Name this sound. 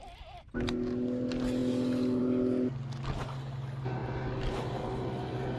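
trolling motor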